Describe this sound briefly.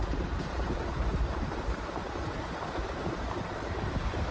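Off-road 4x4 driving over rough ground: low engine and drivetrain rumble with frequent small knocks and rattles from the track, and wind noise on the microphone.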